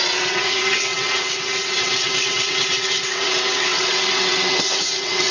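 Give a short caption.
Bush VCS35B15K0D-70 cylinder vacuum cleaner running without its post-motor filter fitted.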